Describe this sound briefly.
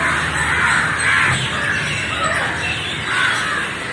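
Many crows cawing at once, their calls overlapping in a continuous clamour.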